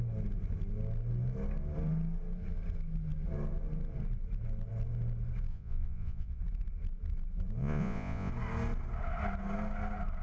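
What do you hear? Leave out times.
Car engine revving hard, rising and falling, as the car spins its tyres through donuts.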